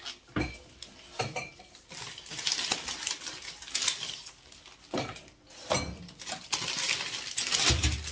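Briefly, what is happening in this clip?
Kitchen things being handled and put away: irregular knocks, clinks and clatter of dishes and kitchenware, with a few longer rustling stretches between them.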